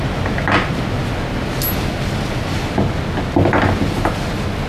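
Metal hook of a ratchet tie-down strap being fastened to a steel floor anchor point, giving a few separate metallic clinks and rattles.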